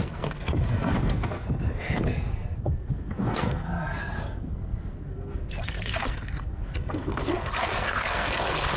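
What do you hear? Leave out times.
Handling knocks and clicks on a kayak.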